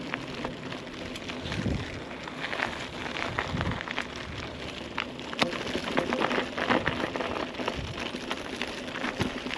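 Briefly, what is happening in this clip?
Mountain bike rolling over a rough, wet dirt track: a steady crackle and hiss from the tyres, with frequent small clicks and rattles.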